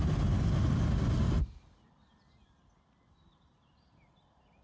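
Hot air balloon's propane burner firing in a loud, steady roar that cuts off abruptly about a second in. Afterwards it is quiet, with faint bird chirps.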